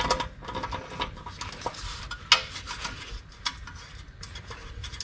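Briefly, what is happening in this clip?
Scattered light clicks and taps of a screwdriver and metal and plastic dash-cluster parts being handled as a trim piece is unscrewed and worked loose.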